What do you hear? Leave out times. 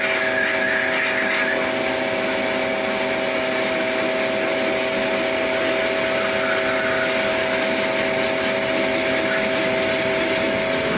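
A small electric power tool running steadily, its motor hum under a scratchy rubbing noise.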